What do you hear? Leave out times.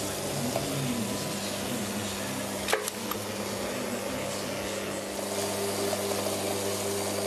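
Automatic front-and-back self-adhesive labelling machine running: a steady mechanical hum of several tones, with occasional sharp clicks and knocks from the conveyor and labelling heads.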